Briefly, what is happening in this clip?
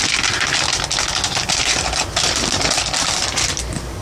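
Plastic packaging crinkling and rustling in bursts as it is handled and pulled open by hand.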